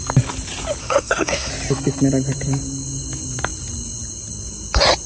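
Crickets chirping steadily in the background at night, with faint low voices and a single sharp knock near the end.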